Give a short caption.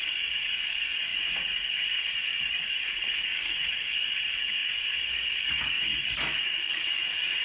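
A steady hiss, with a few light knocks of wooden clock parts being handled and fitted together by hand.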